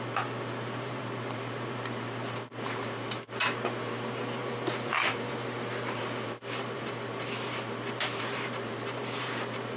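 Steady electrical hum and fan-like background noise, with a few short knocks and clicks as the wooden adjustable mold frame is handled on the worktable. The loudest knock comes about halfway through.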